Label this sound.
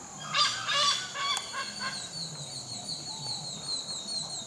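hornbill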